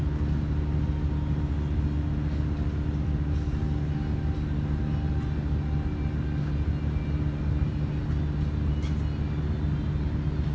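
A steady, low mechanical hum that does not change, with a few faint soft knocks.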